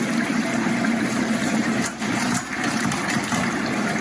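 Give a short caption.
Hot oil in a Broaster 1800 pressure fryer's cooking well sizzling and bubbling as pieces of breaded raw chicken are lowered in one after another.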